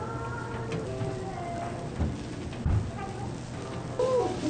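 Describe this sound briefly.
Food sizzling on a flat griddle at a street toast stall.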